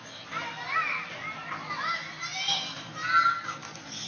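Macaques calling: several high-pitched, wavering coos and squeals that overlap, loudest near the end.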